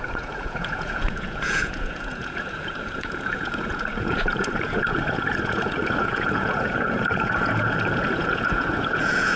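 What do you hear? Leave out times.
Underwater sound of scuba diving.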